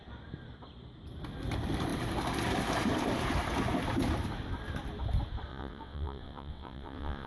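A flock of ducks and peafowl scattering from a lawn: a flurry of flapping wings starting about one and a half seconds in and lasting about three seconds, with birds calling, then fading.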